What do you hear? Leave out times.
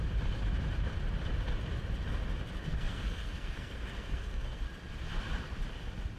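A dog sled's runners hissing steadily over snow as the dog team pulls it along, with wind rumbling on the microphone.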